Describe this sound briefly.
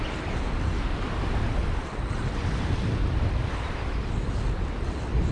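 Wind buffeting the microphone in a steady low rumble, over small waves washing onto the beach.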